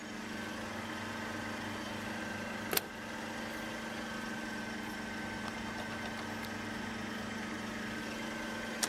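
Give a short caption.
Ziersch & Baltrusch FS 4-20T profile grinder running under power with a steady machine hum and a high whine, broken by a few sharp clicks.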